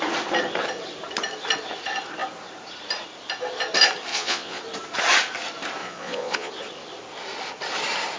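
Scattered light metallic clinks, knocks and scraping of hand tools and parts against a cast-iron D115 tractor engine block, the sharpest clink a little past halfway.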